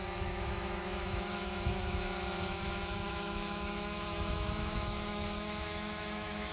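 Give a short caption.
Quadcopter drone's propellers humming as it flies, a steady multi-tone whine over low wind rumble.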